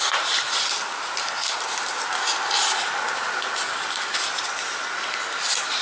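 Hands handling screen-protector kit pieces: faint rustling and crinkling of paper and plastic film, with a few light clicks.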